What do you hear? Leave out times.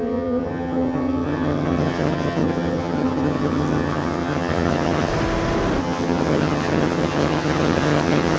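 Suzuki Hayabusa's inline-four engine pulling hard.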